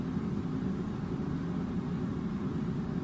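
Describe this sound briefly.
A steady, unchanging low mechanical drone.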